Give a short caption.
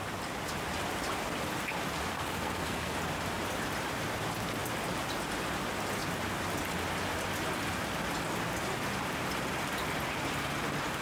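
Steady rain falling, with scattered individual drops ticking through it.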